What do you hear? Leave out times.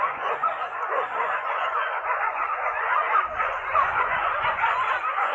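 A pack of hunting dogs barking and yelping in full chase after a wild boar, many voices overlapping without a break.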